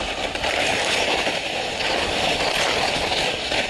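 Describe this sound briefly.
Skis hissing and scraping over snow as the skier turns downhill, the noise swelling and fading with each turn.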